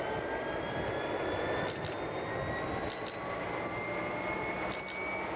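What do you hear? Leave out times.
EMD-engined diesel locomotive passing close with a train of hopper wagons: the diesel engine drones steadily over the rumble and clicks of wheels on rail.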